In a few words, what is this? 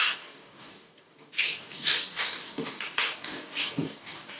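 paper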